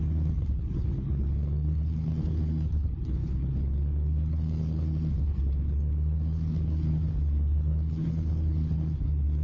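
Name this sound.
jet airliner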